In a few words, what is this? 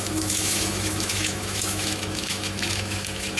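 pouring water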